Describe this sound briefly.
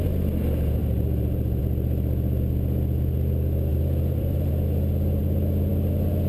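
1983 Chevy C30 pickup's 6.2-litre diesel V8 running at road speed, heard from inside the cab.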